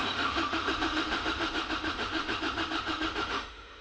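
Toyota 4A-GE four-cylinder engine turning over on the starter motor in a rapid, even rhythm without firing, stopping shortly before the end. No power reaches the fuel pump during cranking, so the engine gets spark but no fuel.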